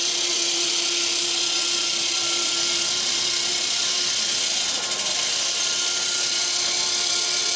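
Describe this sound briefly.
Steady running noise of corrugated-board factory machinery.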